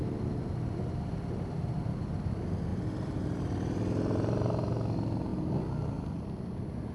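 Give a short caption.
Motorcycle engines running over a steady low rumble.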